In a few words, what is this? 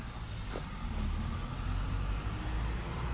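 vehicle engine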